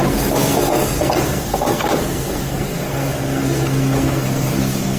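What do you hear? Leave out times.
A metal ladle stirring and scraping chickpeas and potato in a black iron kadai, the oil sizzling under it, over a steady low hum.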